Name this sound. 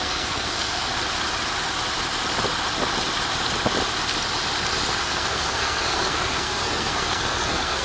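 boat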